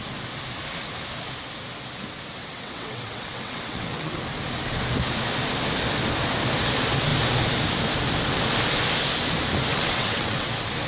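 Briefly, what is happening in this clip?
Atlantic surf churning and foaming against the lava rock of a sea-cave opening.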